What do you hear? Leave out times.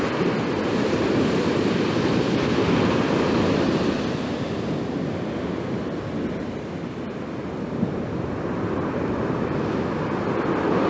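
North Sea waves breaking on a beach.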